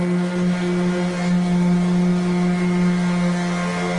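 Random orbital sander running with a steady motor hum, wet-sanding cured gelcoat on a fiberglass boat hull with a 1000-grit hook-and-loop disc.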